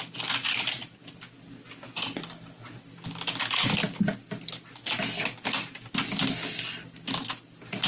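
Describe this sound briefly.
Computer keyboard keys clicking in irregular bursts with short pauses between them, as keyboard shortcuts and typing during image editing.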